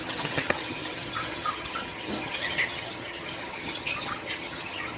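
Aquarium water dripping and trickling, with small splashes scattered throughout over a faint steady hum. Two or three light clicks about half a second in.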